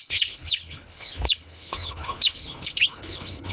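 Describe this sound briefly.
Bar-winged prinia (ciblek) singing an unbroken run of fast, high, downward-sweeping notes. A few sharp taps come in between, from the bird landing on the cage's perches and bars.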